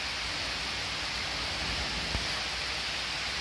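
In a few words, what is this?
background noise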